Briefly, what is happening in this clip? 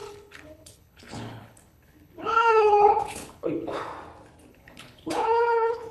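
A wet tuxedo cat meowing over and over while being bathed.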